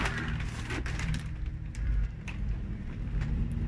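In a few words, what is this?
compost bag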